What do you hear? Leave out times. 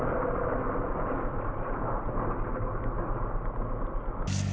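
Inline-four sport motorcycle engines running at speed.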